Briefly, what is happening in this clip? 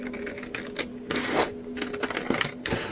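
Scissors snipping through paper, a quiet, irregular run of short cuts as an envelope covered with a book page is trimmed, with paper rustling between cuts.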